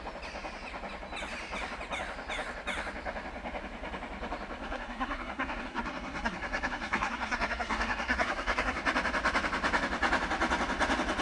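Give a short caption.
Isle of Man Railway No. 12 Hutchinson, a narrow-gauge Beyer Peacock steam tank locomotive, working a passenger train: its exhaust beat and the carriages' wheels clattering on the rails grow louder as it approaches.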